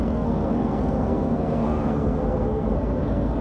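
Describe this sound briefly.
Motorcycle engine idling steadily, its pitch wavering slightly over a low rumble.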